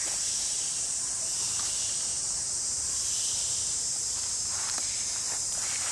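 Steady high-pitched insect chorus, with a few faint clicks about five to six seconds in.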